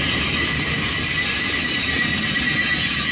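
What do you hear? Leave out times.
Battery-electric SD40JR switching locomotive rolling past at low speed.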